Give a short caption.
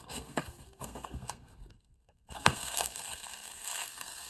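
Bubble wrap and plastic packaging being handled and unwrapped from a small cardboard box: scattered crinkles and clicks, a short pause.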